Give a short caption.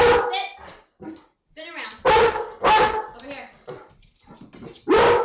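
Black Labrador barking excitedly: loud, sharp barks in pairs, about six in all.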